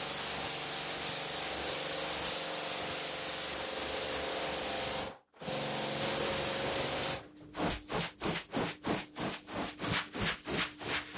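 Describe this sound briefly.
A pressure washer sprays water across a soaked rug: a steady hiss with a faint machine hum underneath.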